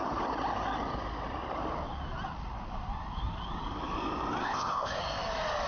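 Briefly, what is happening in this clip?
Brushless electric RC monster truck with a 3500 kV motor running and manoeuvring, its motor whine rising and falling with the throttle.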